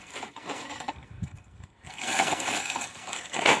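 Hands handling a plastic bottle of PVC clear glue: irregular rubbing and scraping, with a low knock about one and a half seconds in and louder scraping in the second half.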